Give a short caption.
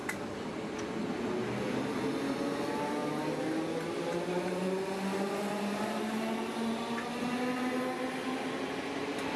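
Merseyrail electric multiple unit accelerating away, its traction motors giving a whine of several tones that rise steadily in pitch together.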